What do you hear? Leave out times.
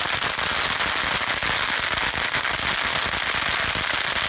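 Strings of Chinese firecrackers going off in a loud, continuous rapid crackle of pops.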